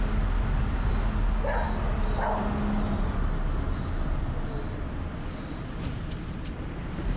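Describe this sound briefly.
Steady low road and engine rumble of a car driving.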